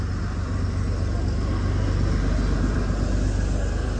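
Heavy truck engine running on the road, a steady low rumble that swells slightly in the middle.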